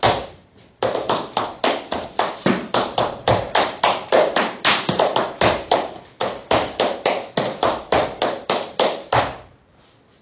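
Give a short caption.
Irish dance hornpipe steps danced slowly.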